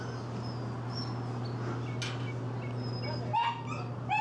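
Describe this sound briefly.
Dogs barking and yipping.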